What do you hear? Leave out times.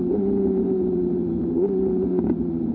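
BMW S1000RR inline-four through an Austin Racing GP1R full exhaust, off the throttle and engine braking as the bike slows, revs falling steadily with brief rises in pitch at each downshift.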